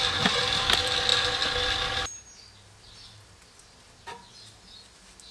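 Hand-tool clicks and clatter at the scooter's CVT cover bolts over a steady tone, cut off abruptly about two seconds in. Then quiet background with small birds chirping, and a single sharp knock about four seconds in.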